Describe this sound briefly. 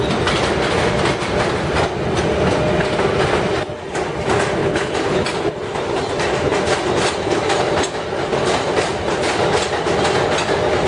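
R142A-type New York City subway train running along an elevated steel structure into a station, its wheels clattering over the rail joints over a steady rumble.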